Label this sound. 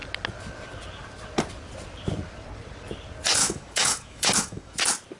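nail gun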